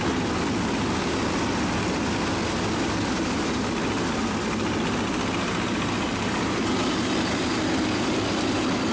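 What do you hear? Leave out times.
Belarus 250 (T-25) tractor's air-cooled two-cylinder diesel running steadily and loudly with the throttle opened up for mowing, driving a PTO rotary mower through tall grass. Its exhaust note is harsh and offensive.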